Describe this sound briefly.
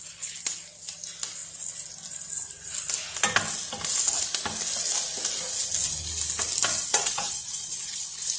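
Sliced onions sizzling in oil in a nonstick frying pan, with a wooden spoon scraping and tapping against the pan as they are stirred.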